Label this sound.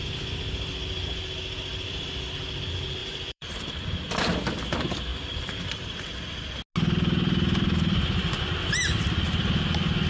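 motor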